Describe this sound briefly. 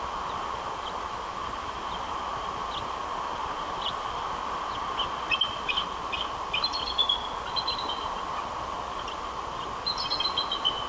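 Bald eagles calling to each other.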